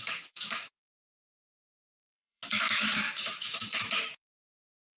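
Computer keyboard typing, heard over a voice-call microphone: a short flurry of rapid key clicks at the start, then a louder, longer flurry about two and a half seconds in. Each flurry cuts off abruptly to silence.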